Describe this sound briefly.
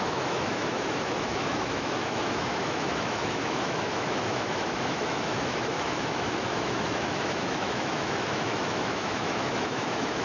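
Shallow mountain river rushing over rocks and a low weir.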